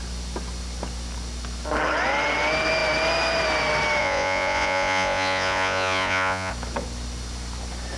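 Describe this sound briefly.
Electric drill with a screwdriver bit driving a screw into a wooden bed post.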